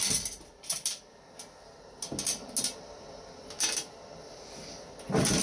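Loose machine screws clinking and rattling against the inverter's steel sheet-metal case as it is tipped and moved. Scattered short metallic clicks give way to a louder, longer clatter near the end.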